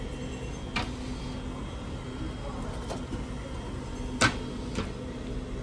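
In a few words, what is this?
freezer lid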